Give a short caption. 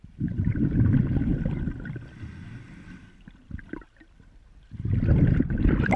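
Scuba regulator exhaust heard underwater.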